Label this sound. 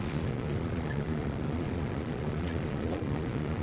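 tractor engine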